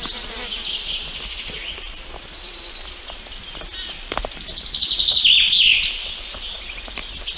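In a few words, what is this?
songbird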